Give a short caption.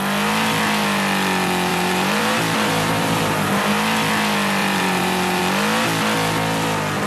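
Car engine held at high revs during a burnout, the rear drag tyre spinning on the pavement.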